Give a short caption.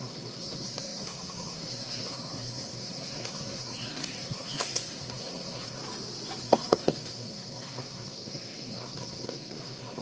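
Steady high-pitched insect drone over a low background hum, broken by a few short sharp sounds.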